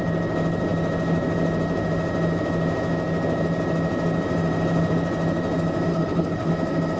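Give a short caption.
Bell 206 JetRanger's Allison 250 turbine running steadily on the ground, heard from inside the cabin: a steady high whine over a fast, even beat.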